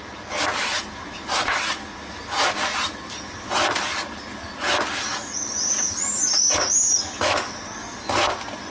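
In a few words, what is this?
knife chopping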